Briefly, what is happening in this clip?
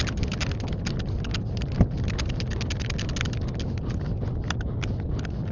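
Screwdriver turning the mounting screws of a light switch into a metal electrical box.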